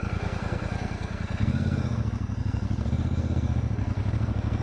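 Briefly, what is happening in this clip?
Royal Enfield Super Meteor 650's 648 cc parallel-twin engine and exhaust under way. It runs at low, steady revs.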